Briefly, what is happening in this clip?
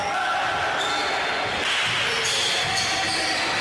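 Basketball bouncing on a hardwood gym floor.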